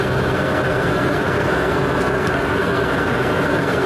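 Steady engine drone and road noise of a moving road vehicle, heard from inside its cabin.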